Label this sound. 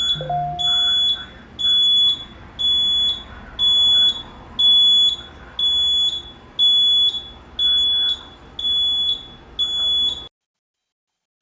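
fire alarm panel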